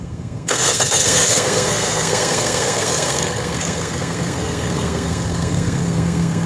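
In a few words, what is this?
car engine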